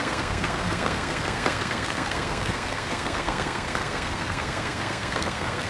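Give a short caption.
Steady rain falling on forest leaves, an even hiss with scattered drops.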